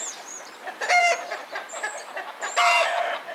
Soundscapes > Nature
A handful of roosters have a heated debate about the stranger wielding a fuzzy stick who has just entered their domain. I had to cut the low end and only one channel of the original stereo recording was usable due to excessive wind.